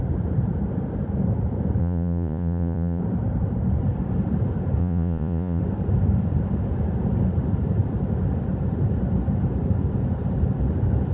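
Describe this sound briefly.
Truck driving on the road, a steady low rumble.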